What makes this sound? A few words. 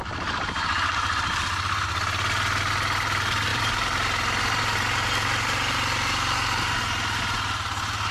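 motorcycle engine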